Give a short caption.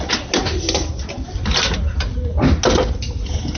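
Irregular clicks and knocks of handling, from items and cords being moved on a metal shelf.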